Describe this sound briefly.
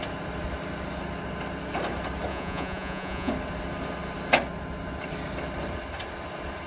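Tractor engine running steadily while driving a CompactTree Christmas tree packing machine, with a few sharp knocks from the machinery.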